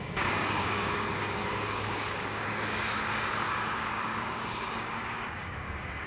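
Steady outdoor hiss over a low aircraft-engine hum at an airfield. The hiss jumps up suddenly about half a second in and eases off near the end.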